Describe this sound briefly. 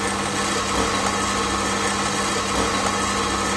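Steady electrical hum from the projection lantern's arc lamp.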